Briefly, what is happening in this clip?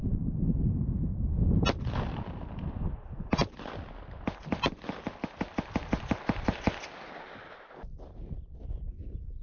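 Pistol being fired.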